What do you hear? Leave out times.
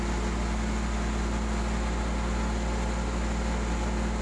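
Crane truck's diesel engine running steadily, driving the hydraulics as it lifts the streetcar.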